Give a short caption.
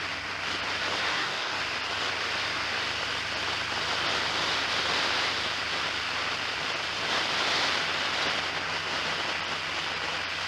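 Steady wind and road rush of a vehicle under way, picked up by an onboard microphone, with a low engine drone underneath. It swells a little a few times.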